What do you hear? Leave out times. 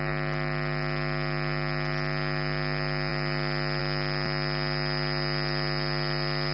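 Vertical wind tunnel's fans running at steady power, a constant buzzy droning hum that does not change.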